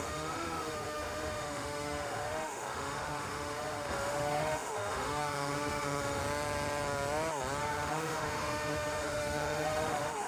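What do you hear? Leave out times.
Two-stroke petrol chainsaw running at full throttle, ripping a log lengthwise along the grain.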